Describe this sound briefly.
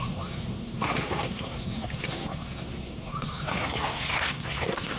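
Shallow water sloshing and splashing as a man wades and handles a cast net, with a few sharper splashes. Small birds chirp repeatedly in the background.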